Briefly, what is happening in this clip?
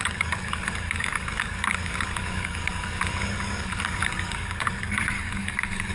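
ATV engine running low and steady, with frequent sharp clicks and knocks.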